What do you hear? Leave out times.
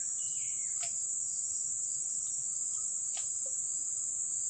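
Insects keep up a steady high-pitched drone, with a few short bird chirps now and then.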